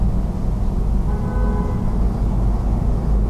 doors, Karl Liebknecht Straße, Berlin, Germany - wind through front door crevice, inside and outside merge
softened sounds of the city, apartment building and a room
Sonopoetic paths Berlin
Berlin, Deutschland, European Union